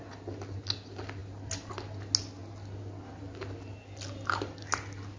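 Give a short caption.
Eating rice and chicken curry by hand: moist chewing and fingers mixing rice on a glass plate, with scattered sharp clicks and smacks, over a steady low hum.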